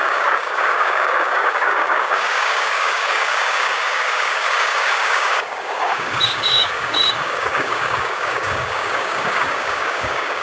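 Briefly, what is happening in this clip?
Steady rushing wind and road noise from a vehicle driving along a road at speed.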